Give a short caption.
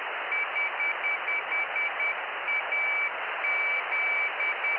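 Morse code (CW) telemetry beacon from the Jugnu CubeSat, received by radio: a high-pitched tone keyed in rapid dots and dashes over steady receiver hiss.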